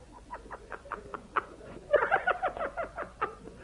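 A person laughing in two quick bouts of rapid, rhythmic "ha-ha-ha" pulses, the second starting about two seconds in.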